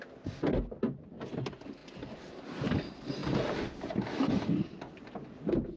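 Knocks and rustling as a man climbs into a car's driver's seat, then a car door shutting with a heavy thud near the end.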